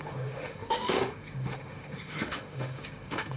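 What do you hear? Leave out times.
Metal fork clinking and scraping against a metal plate, a few sharp clicks scattered through.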